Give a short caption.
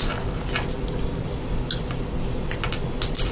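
Eating a cooked shell-on shrimp by hand: the shell crackles as fingers peel it, with sucking, biting and chewing in scattered short clicks and crunches.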